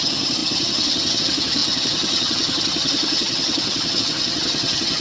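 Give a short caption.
Band sawmill running steadily with its blade spinning free, not yet cutting: an even machine drone with a high whine over it.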